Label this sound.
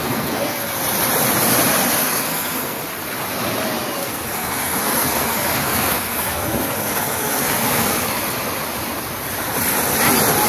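ocean waves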